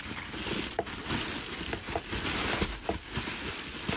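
Bubble wrap rustling and crinkling as it is handled and pulled off a boxed item, with scattered sharp crackles.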